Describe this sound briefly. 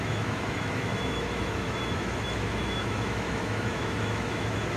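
Steady ship's engine-room machinery noise: a constant low hum and roar from running machinery, with a few faint steady tones above it.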